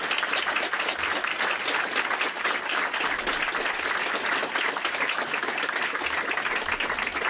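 Audience applauding after a lecture, many hands clapping steadily.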